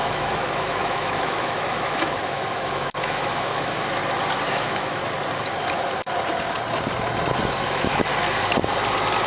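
Golf cart driving across the pasture while towing a logging chain drag: a steady vehicle noise that breaks off for an instant twice.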